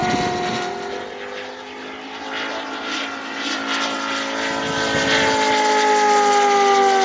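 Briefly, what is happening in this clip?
Large-scale P-47 Razorback RC model's 250cc Moki five-cylinder radial engine driving a four-bladed propeller in flight.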